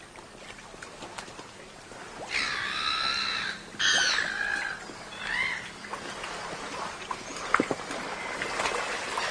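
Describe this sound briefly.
Birds calling over a faint steady outdoor background.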